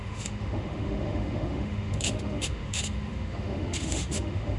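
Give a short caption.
Baby sulcata tortoises biting and tearing fresh leafy greens: short crisp crunching clicks in several small clusters, over a steady low rumble.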